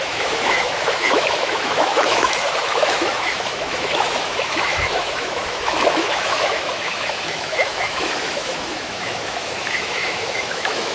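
Fallkniven F1 knife blade shaving thin curls down a split wooden stick to make a feather stick: faint, irregular scraping strokes over a steady hiss.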